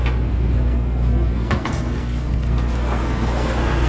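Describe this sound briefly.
Fishing boat's engine running steadily with a low hum, under wind on the microphone and water splashing along the hull.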